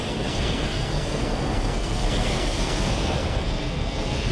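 Steady rushing of a massive ocean wave and wind, with a deep rumble underneath: the sound of a giant tsunami surging across open sea.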